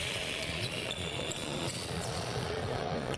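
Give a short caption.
Basketball bouncing and being passed on a hardwood gym floor, with players' shoes moving on the court during a team drill: a run of sharp knocks and short high squeaks.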